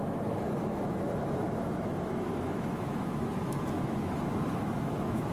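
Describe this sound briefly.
Steady cabin noise inside a Boeing 777-300ER in flight: a constant rush of airflow and engine noise.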